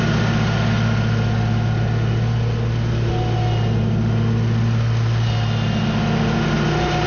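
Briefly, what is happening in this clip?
Engine of a commercial riding mower running steadily with the cutting deck mowing grass.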